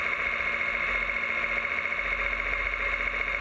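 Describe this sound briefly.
Injected drag-racing engine with open zoomie headers running steadily at low speed.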